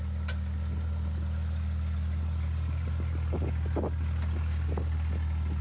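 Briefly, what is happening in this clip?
Engine of a lifted Jeep Grand Cherokee ZJ running while the Jeep creeps along at low speed.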